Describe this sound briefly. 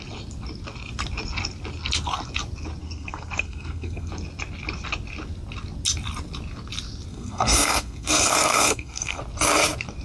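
Close-miked eating of spicy noodle soup.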